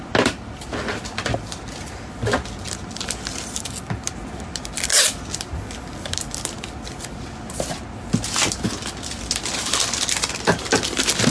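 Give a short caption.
Intermittent crinkling and rustling of handled packaging, with a few sharp clicks, two of them much louder than the rest.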